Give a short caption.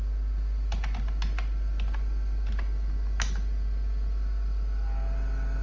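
Computer keyboard being typed on.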